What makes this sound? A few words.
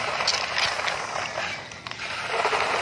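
toy truck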